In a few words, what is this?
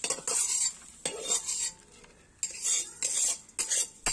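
spatula on wok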